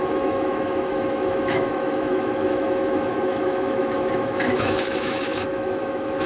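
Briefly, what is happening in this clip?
Electric arc welding on the steel of a combine harvester's threshing drum.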